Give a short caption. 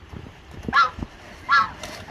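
Farm waterfowl calling.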